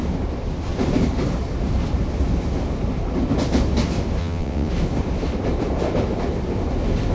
Ambiente Tren | Oil Train ambience
Ambiente desde la perspectiva interior. Se pueden escuchar voces de Argentina cuando el tren se detiene en la estación. Voices from Argentina can be heard as the train pulls into the station.
ambience, ambiente, tone, train, tren